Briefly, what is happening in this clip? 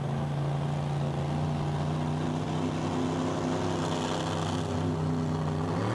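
Alcohol-burning V8 of a top alcohol funny car running.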